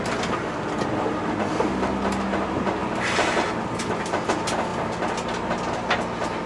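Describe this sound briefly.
Nissan R32 Skyline GTS-t track car heard from inside the stripped cabin: the engine runs at steady low revs with many sharp rattles and clicks from the interior.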